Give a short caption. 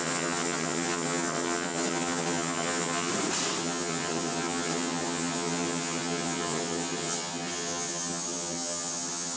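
Automatic car wash machinery running with a loud, steady rushing hiss, with a faint motor hum underneath.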